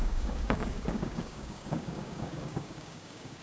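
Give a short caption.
Thunderstorm.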